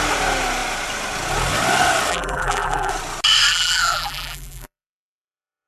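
Car engine running and revving, its pitch rising and falling. About three and a half seconds in a shorter, higher-pitched sound takes over, and everything cuts off abruptly about five seconds in.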